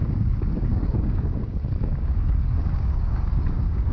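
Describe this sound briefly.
Strong wind buffeting the microphone: a loud, low rumble that rises and falls with the gusts.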